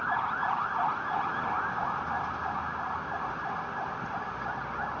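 Fire truck siren sounding a fast up-and-down yelp, a few sweeps a second, easing slightly as the truck drives away.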